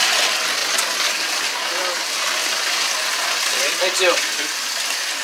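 Slot car running on the track: a steady whirring hiss, with faint voices in the background.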